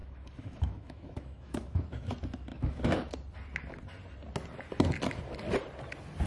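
Small cutting tool scraping and snipping at packing tape on a box, with irregular clicks, scrapes and rustles of the box and its packaging as it is handled.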